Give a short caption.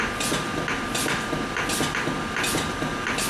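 Maquet CardioSave Hybrid intra-aortic balloon pump running.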